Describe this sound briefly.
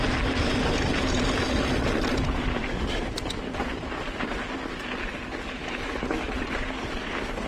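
Yeti SB150 mountain bike ridden along a dirt singletrack trail.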